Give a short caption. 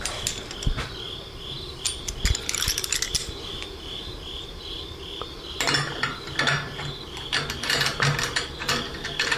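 Stainless-steel still column parts and clamp clicking and rattling in short bursts as a sight-glass section is clamped on with a gasket.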